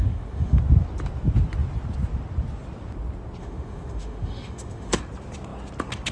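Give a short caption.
Tennis ball struck by rackets on a hard court.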